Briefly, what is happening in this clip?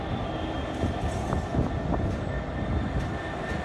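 Several GBRf Class 66 diesel locomotives pass close by, their EMD two-stroke V12 engines running, with wheels clattering over the rails and a steady high whine.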